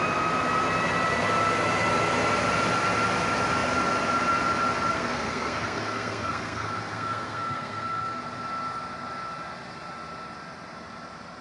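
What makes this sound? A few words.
train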